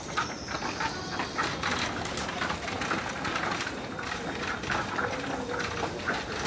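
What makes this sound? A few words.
tricycle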